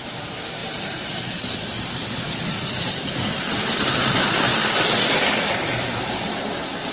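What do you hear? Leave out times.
Model railway locomotive's electric motor and wheels running on the track, a steady whirring rattle with a faint high whine.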